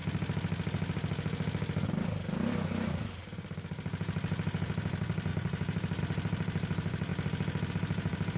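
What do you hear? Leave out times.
Big-bore GY6 scooter engine, a four-stroke single with a free-flow exhaust, idling steadily; it is warm with the auto-choke off and its idle mixture near the ideal 14.7 air-fuel ratio.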